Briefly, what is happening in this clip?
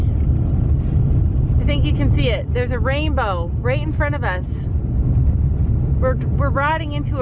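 Steady low rumble of a car driving, heard from inside the cabin, with voices talking over it at intervals.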